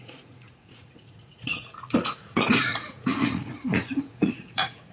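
A man coughing and clearing his throat in a short fit of several sharp coughs, starting about two seconds in, after moonshine-soaked pickle juice went down the back of his throat.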